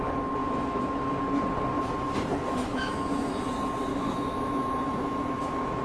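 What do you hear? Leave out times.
JR Shikoku 8000 series electric multiple unit running at speed, heard from inside the car.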